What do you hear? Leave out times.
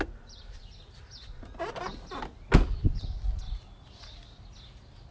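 Small birds chirping over a quiet background.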